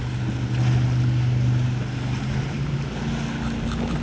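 A boat motor runs with a steady low hum; its pitch shifts higher about three seconds in.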